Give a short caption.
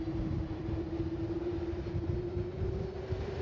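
McDonnell Douglas MD-11 freighter's three jet engines spooling up to takeoff power on the takeoff roll.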